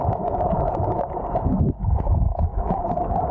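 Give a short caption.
Muffled underwater sound from a camera held below the surface while snorkeling: gurgling, rushing water and bubbles from swimmers kicking, over a steady droning hum.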